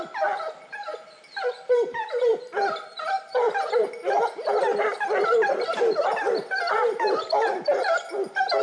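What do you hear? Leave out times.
A pack of Fauve de Bretagne scent hounds baying together in full cry, many voices overlapping, as they follow the line of a roe deer.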